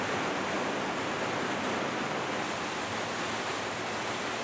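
Steady rushing of a rocky stream, water pouring over and between boulders in small rapids.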